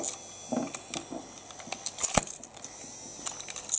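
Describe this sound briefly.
Plastic toy trains being handled, with scattered clicks and knocks.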